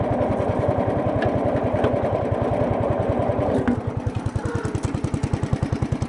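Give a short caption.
Riding lawn tractor's small engine running steadily with a rapid, even firing beat.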